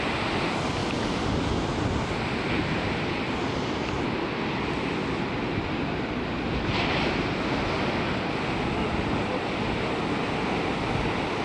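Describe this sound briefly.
Ocean surf breaking and washing onto a beach: a steady rushing roar that swells a little now and then, with wind buffeting the microphone.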